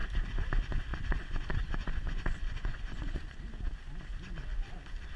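Handling noise from a GoPro strapped to a running Staffordshire bull terrier's back: a steady low rumble of jostling with many irregular knocks and clicks from the mount and the dog's movement.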